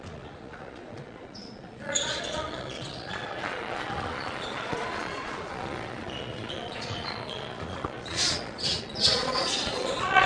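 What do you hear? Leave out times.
Basketball game sounds on a hardwood court: a ball bouncing during live play, with voices in the gym.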